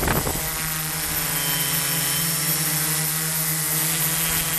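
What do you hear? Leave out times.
Quadcopter motors and propellers buzzing steadily while the drone descends.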